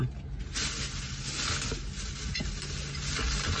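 Rustling and light clicks as store goods and their packaging are handled, with a dull thump about three and a half seconds in.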